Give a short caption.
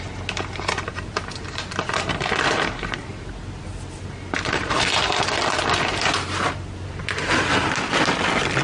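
Plastic bag of shredded mozzarella crinkling as the cheese is shaken out of it, in spells of rustling with short pauses between them.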